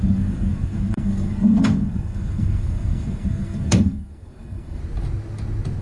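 Hands fitting parts into an open steel PC case: two sharp clacks about two seconds apart as components knock against the case, over a steady low hum.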